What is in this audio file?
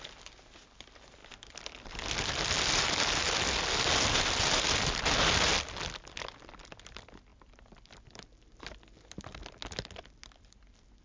Sound effects > Human sounds and actions
RAINCOAT FOLEY AKG-C414 02
Unprocessed, Clean Thin-Sheet plastic polythene poncho Raincoat foley with various movements recorded in studio with an AKG-C414 XL- II condenser microphone (Cardioid Configuration). Recording done in Reaper 7.42. Recording is done very close to the microphone, so you may have to do a highpass and reduce volume for most purposes. Recommended use is to take small bits from the longer sound to suggest movement. Recorded at the World University of Design sound studio, Sonipat, Delhi NCR, India.
crumple, foley, plastic, polythene, poncho, raincoat